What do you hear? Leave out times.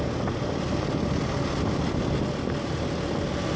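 Steady traffic and road noise heard while riding along a road, with wind on the microphone and a low engine hum.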